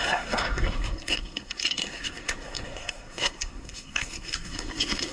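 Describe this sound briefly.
Metal clicks and clinks of air-hose fittings and quick couplers being handled and hooked to a cylinder leakage tester.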